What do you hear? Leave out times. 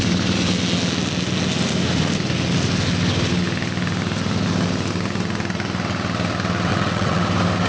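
Ride-on lawn mower's small engine running steadily.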